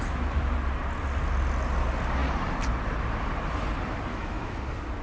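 A car passing on a city street, its tyre and engine noise swelling and then fading, over low traffic rumble. A brief click about two and a half seconds in.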